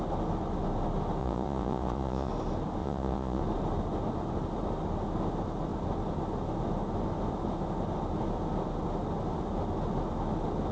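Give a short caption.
Car driving on city streets, heard from the dashcam: steady road and tyre noise with a low engine hum.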